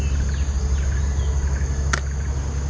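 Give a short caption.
Riverbank ambience.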